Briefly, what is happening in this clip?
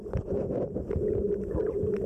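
Muffled underwater sound picked up by a submerged camera: a steady low drone with scattered crackling clicks throughout.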